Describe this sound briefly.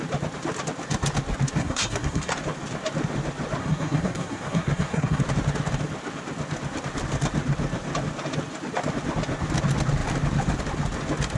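A fast, continuous stream of sharp metalworking impacts on sheet aluminum.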